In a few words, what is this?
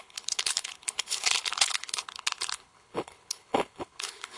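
packaging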